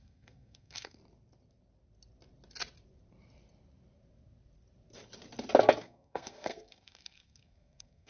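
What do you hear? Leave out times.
Charcoal briquettes in a kettle grill crackling and crunching as they catch: irregular sharp cracks and short crunchy pops.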